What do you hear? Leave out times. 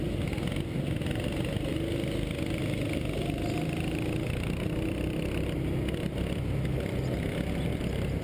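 Go-kart's small petrol engine running hard, heard on board the kart as it drives the track, with the engine note coming and going.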